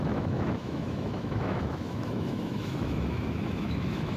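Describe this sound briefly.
A motorcycle on the move: wind rushing over the microphone, with the bike's engine running beneath it at a steady, fairly even level.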